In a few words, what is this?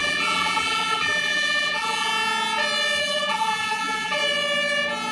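fire engine siren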